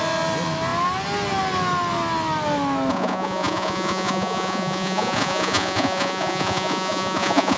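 Several motorcycle engines, dirt bikes and sport bikes, revving at the same time, their pitches rising and falling over one another.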